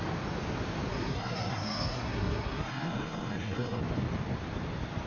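Steady city street traffic noise heard from a moving bicycle, with wind rumbling on the microphone.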